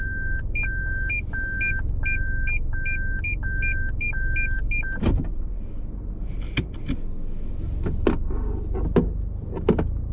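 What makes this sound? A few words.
reversing beeper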